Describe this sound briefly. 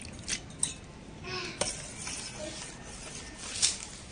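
Scattered light clicks and taps of a metal spoon against a stainless steel bowl while sugar is stirred into the mango liquid.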